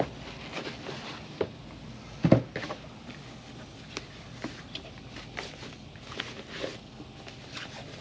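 Packaging being handled as a portable power station is unboxed: a cardboard box and a soft protective wrapping sheet rustle and crinkle, with scattered light clicks and knocks and one louder knock about two and a half seconds in.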